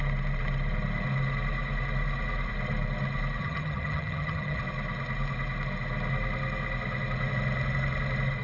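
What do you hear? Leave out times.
Motor vehicle engine running steadily at low speed, with a steady whine over it.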